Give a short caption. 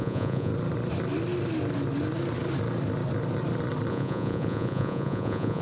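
Mazda RX-7 Group B's naturally aspirated 13B rotary engine running loud at low speed as the car pulls away slowly. Other rally cars' engines run alongside it.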